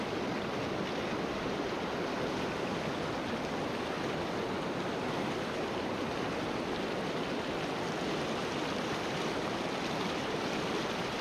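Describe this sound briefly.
Fast, shallow river water rushing over a rocky riffle, a steady wash and splash of current.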